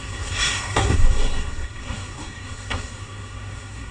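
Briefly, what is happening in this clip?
Two spoons tossing spaghetti and vegetables in a non-stick frying pan: scraping and knocks of the spoons against the pan.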